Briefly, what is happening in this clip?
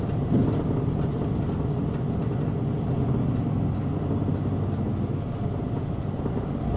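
Route bus engine running steadily as the bus drives along, heard from inside the passenger cabin as a continuous low drone with road noise and a few faint rattles.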